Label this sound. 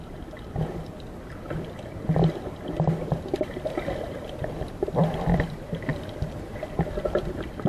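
water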